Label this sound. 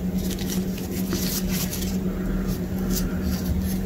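handling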